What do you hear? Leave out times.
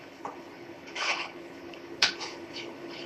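Slotted steel spoon stirring a watery potato and raw papaya curry in a steel kadhai: a few light clinks of spoon on pan and soft liquid sounds of the simmering curry.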